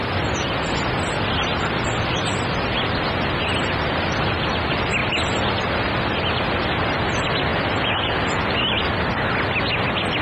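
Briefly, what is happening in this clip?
Mallard ducklings peeping.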